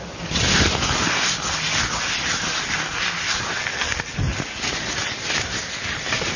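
Close-up ruffling sound made right at one ear as a hearing-test stimulus: a dense, crackly rustle that starts about half a second in and carries on steadily.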